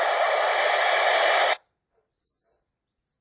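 Handheld Uniden Bearcat scanner tuned to the ISS downlink on 145.800 MHz giving steady radio static with no voice in it. The static cuts off suddenly about one and a half seconds in, leaving near silence with a few faint blips.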